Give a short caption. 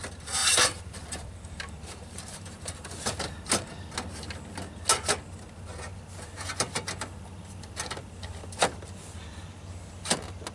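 Handling noise from a car stereo head unit being pushed into its dash opening and its wiring tucked in behind: scattered clicks and knocks of the metal unit against the dash, with bursts of scraping and rubbing.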